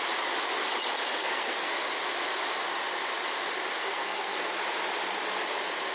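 Steady distant outdoor rumble of an approaching KiHa 40-series diesel railcar (KiRo 47 pair), still far off, its low engine hum only faintly emerging in the second half over the general background noise.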